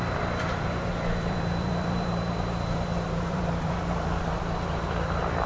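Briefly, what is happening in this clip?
A Piper Turbo Arrow IV's turbocharged six-cylinder piston engine and propeller running steadily, an even drone with a steady low tone.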